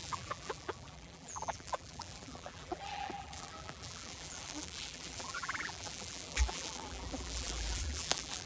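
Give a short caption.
Turkeys and chickens calling: scattered clucks and short high peeps, and a strutting tom turkey gobbling.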